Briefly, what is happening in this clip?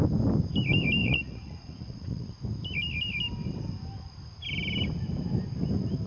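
Northern mockingbird singing.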